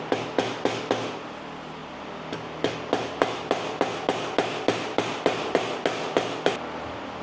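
Rubber mallet tapping a seal driver to drive a new crankshaft front seal into a GM Ecotec timing cover. There are a handful of taps, a short pause, then a quick steady run of about four taps a second, ending a little before the last second.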